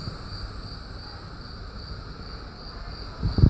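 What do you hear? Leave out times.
A cricket chirping faintly in a steady, fast, even pulse over quiet room tone.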